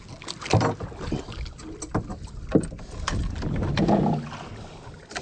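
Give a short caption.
Small outrigger boat at sea: water against the hull and wind on the microphone, with scattered knocks and rubbing as fishing line is handled at the gunwale.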